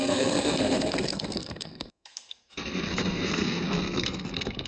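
Many marbles rolling and clattering together along a marble-run track, a dense rumble with lots of small clicks. It breaks off for about half a second around two seconds in, then carries on.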